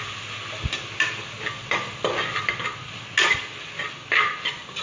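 Metal spoon stirring and scraping through onions, tomato and fresh mint and coriander as they are sautéed in a pressure cooker, with irregular clinks against the pot.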